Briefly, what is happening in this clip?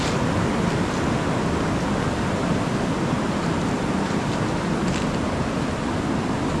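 Shallow river water rushing steadily over rocks, with a few faint clicks.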